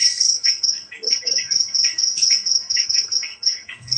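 Cricket chirping: a rapid, even train of high pulses, about seven a second, breaking off briefly about a second in and again just before the end.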